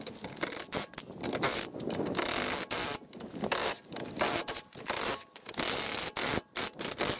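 Cordless impact wrench with a 21 mm socket hammering car lug nuts loose, in several bursts with short pauses between them. It stops shortly before the end.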